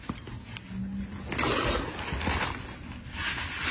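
A quiet room with a few faint rustles and soft knocks as a rubber-soled toe shoe and its plastic bag are handled.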